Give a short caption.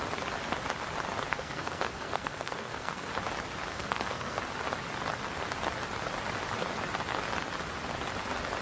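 Steady rain falling, a dense patter of drops on a surface over an even hiss.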